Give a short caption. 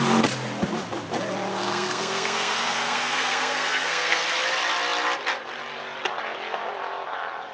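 A 750 hp Ford V8 in a 1995 Roush Mustang GTS-1 Trans-Am race car, accelerating hard and changing gear so that its pitch climbs and drops several times.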